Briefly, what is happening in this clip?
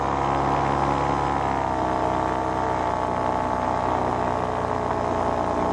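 Paramotor engine and propeller running steadily in flight.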